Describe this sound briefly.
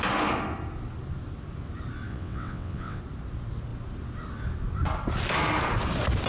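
Hands rummaging through trash in a dumpster: plastic bags, cardboard boxes and crinkled paper packing rustling and crackling, with knocks and clatters of items being moved.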